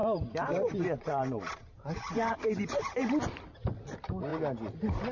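Indistinct voices talking in short bursts, with scattered rubbing and clicking noises.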